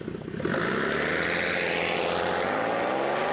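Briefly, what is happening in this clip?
Toyota Supra's twin-turbo 2JZ-GTE straight-six through a 3.5-inch VeilSide exhaust.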